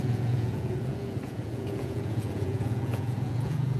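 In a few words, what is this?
vehicle engine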